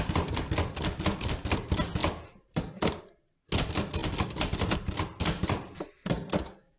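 Manual typewriter keys clacking in quick runs of about six or seven strokes a second, broken by short pauses.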